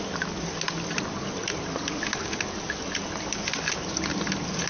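Katadyn Vario hand-pump water filter being pumped: sharp, irregularly spaced clicks from the pump strokes over a faint steady hiss of running water.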